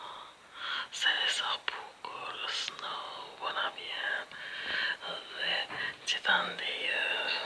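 A person whispering softly in short phrases.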